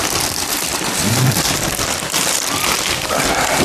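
Plastic bag wrapping rustling and crinkling as a gaming-chair backrest is lifted out of a cardboard box, with one louder low bump about one and a half seconds in.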